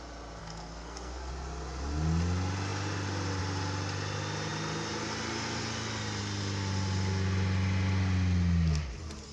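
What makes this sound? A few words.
car engine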